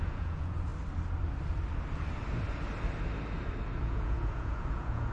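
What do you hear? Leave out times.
Steady rumble and hiss of background noise, unchanging throughout, with no distinct events.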